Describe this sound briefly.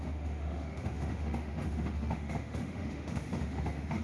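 A KA Logawa passenger train hauled by a diesel locomotive approaches and passes close by with a steady engine rumble.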